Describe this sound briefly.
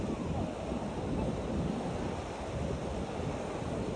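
Sea surf washing onto a sandy beach, a steady wash of waves, with wind buffeting the microphone in low rumbling gusts.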